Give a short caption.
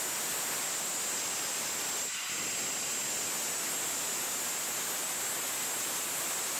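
Gas burner flame on a glass-blowing lathe, burning with a loud, steady hiss while it heats a glass tube.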